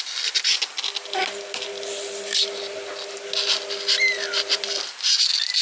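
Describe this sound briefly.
Month-old kittens scrabbling and scratching with their claws on a cardboard box and its blanket lining, a run of short scratchy clicks and rustles.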